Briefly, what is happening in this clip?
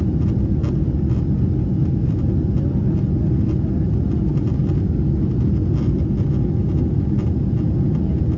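Steady low roar inside the cabin of a Boeing 777-300ER climbing out after takeoff, from its GE90-115B engines at climb thrust and the air rushing past the fuselage.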